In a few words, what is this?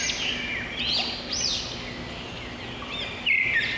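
bird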